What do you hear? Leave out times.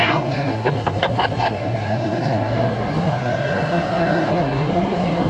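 Polaris Ranger Northstar UTV driving along a dirt trail, heard from inside its closed cab.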